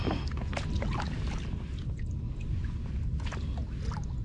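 Kayak being paddled: water splashing and dripping off the paddle, with scattered small clicks and knocks, over a steady low rumble.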